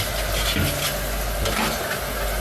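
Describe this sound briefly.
A metal oven baking tray being washed at a kitchen sink: sponge scrubbing and scattered sharp knocks and clatters of the tray against the sink and rack, over the hiss of tap water running as it is rinsed.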